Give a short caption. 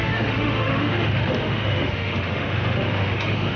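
Motorcycle engine running steadily with wind and road noise while riding over a rough, unpaved road surface.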